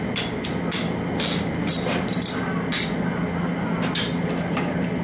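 Socket ratchet clicking in short, uneven runs as cylinder head bolts are snugged down a little at a time.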